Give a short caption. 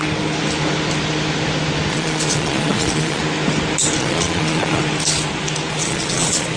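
Steady low hum throughout.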